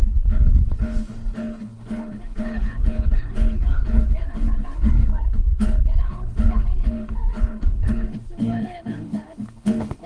leioa bellas artes campa
friday, december 11th... some people drinking beer and singing in a warm afternoon in the CAMPA of the faculty.
songs by Xandra